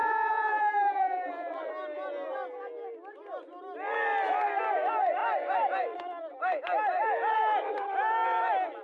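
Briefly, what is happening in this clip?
Men shouting drawn-out calls to bring racing pigeons in to the waved hen birds.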